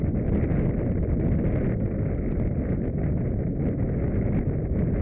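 Loud wind buffeting the microphone, a dense rumbling rush with no clear engine note.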